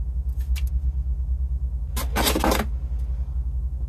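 Clear plastic packaging tray rustling for about half a second, with one sharp click, as a diecast lattice crane boom is handled and lifted out of it, after a few faint light clicks.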